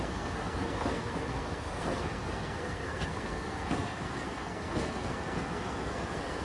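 Delaware-Lackawanna diesel locomotives rolling slowly over a grade crossing: a steady low engine rumble, with a sharp wheel click about once a second.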